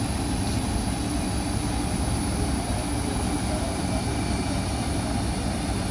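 Steady engine noise: a low rumble with a thin, high, even whine held over it, unchanging throughout.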